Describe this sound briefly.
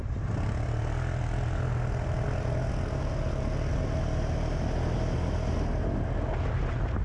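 Off-road buggy's engine running as it drives along dirt tracks, with a heavy low rumble.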